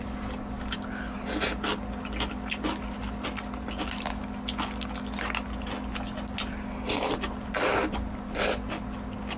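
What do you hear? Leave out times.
Close-miked eating of jjajangmyeon (noodles in black bean sauce): wet chewing and mouth-smacking clicks.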